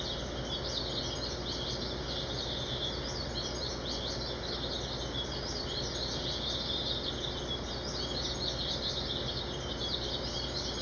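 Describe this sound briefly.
A dense, steady chorus of small high-pitched chirps from many animals at once, over a low steady hum.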